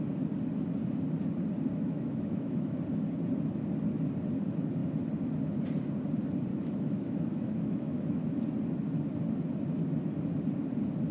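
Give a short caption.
Steady cabin roar of an Airbus A380 in its climb after takeoff: jet engine and airflow noise heard from a window seat inside the cabin, holding an even level.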